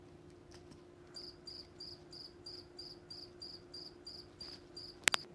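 Cricket chirping, evenly spaced at about three chirps a second, starting about one and a half seconds in and stopping just before the end: the comic 'crickets' cue for an unanswered question. A single sharp click follows near the end.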